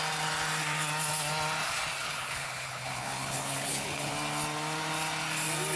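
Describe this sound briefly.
Two-stroke petrol brush cutter running at high revs while cutting weeds.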